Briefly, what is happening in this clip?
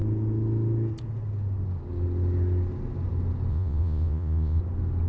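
2017 Ford Focus ST with a CNT Racing cat-back exhaust, heard from inside the cabin with the windows up.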